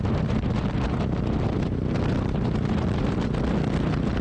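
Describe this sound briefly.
Yamaha XT660X's single-cylinder engine exhaust running at a fairly steady note, picked up close to the exhaust, with wind rushing over the microphone.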